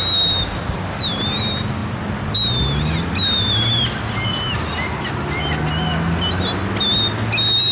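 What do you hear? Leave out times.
A flock of Canada geese and gulls calling in short, high-pitched squawks and squeals.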